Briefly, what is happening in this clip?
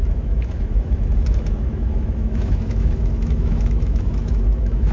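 Toyota Hilux driving along a rough dirt track, heard from inside the cab: a steady low engine and tyre rumble with frequent knocks and rattles from the bumps.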